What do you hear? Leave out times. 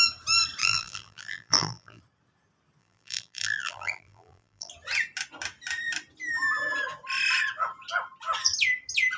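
A mixed aviary flock of parakeets, mynas and other cage birds squawking, whistling and chattering over one another.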